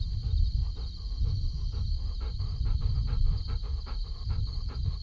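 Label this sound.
dog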